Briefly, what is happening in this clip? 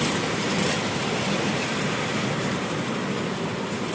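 Steady running noise of a bus at highway speed, heard from the driver's cabin: engine drone and tyre and road noise.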